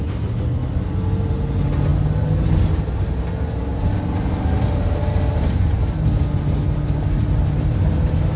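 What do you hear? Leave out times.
Engine and road noise heard from inside a moving passenger van: a steady low rumble.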